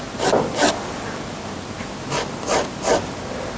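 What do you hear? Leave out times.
A pencil drawing straight lines on paper: faint, short strokes, about a dozen, coming in twos and threes with pauses between.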